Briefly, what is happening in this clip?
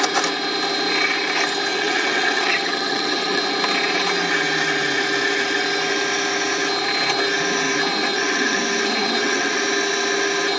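Benchtop drill press running with a steady hum, its bit cutting a hole through a forged steel bar clamped in a drill press vise.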